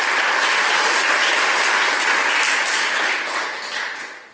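Audience applauding, a dense patter of many hands clapping that thins out and fades away near the end.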